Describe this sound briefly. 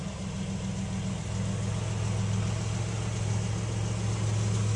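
1989 Pontiac Turbo Trans Am's turbocharged 3.8-litre V6 idling steadily through the stock exhaust with the catalytic converter removed.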